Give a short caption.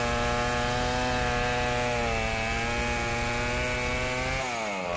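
A Tecomec 070 two-stroke chainsaw starts and idles unevenly.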